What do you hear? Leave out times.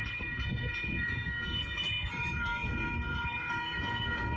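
BNSF intermodal freight train passing close by: a continuous rumble and rattle of wheels and cars on the rails. Over it the grade-crossing warning bell rings steadily.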